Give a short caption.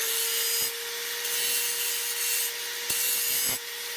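Electric angle grinder running steadily, its abrasive disc grinding the edge of a steel knife blade cut from a plough disc: a steady motor whine over a dense grinding hiss.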